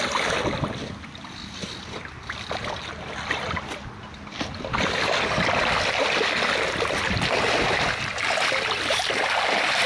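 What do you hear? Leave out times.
Wind buffeting the microphone over splashing water.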